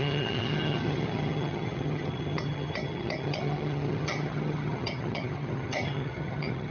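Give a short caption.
A hammer striking steel on a car's brake drum, knocking the wheel studs out of the hub to replace them: sharp, irregular metallic strikes in two spells with a pause between. A steady background din runs throughout.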